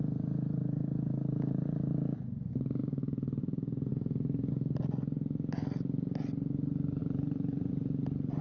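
A steady, loud, low engine drone that drops out briefly a little under two and a half seconds in. A few light clicks around the middle, like a plastic spoon tapping a plastic cutting board.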